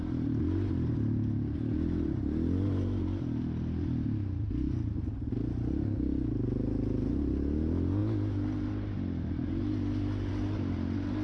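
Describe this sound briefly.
Off-road race machine's engine being ridden hard, its revs climbing and dropping over and over through throttle and gear changes.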